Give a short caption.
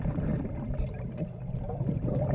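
Scuba regulator breathing heard underwater.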